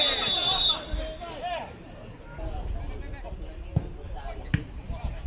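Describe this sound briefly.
Football players shouting to each other on the pitch.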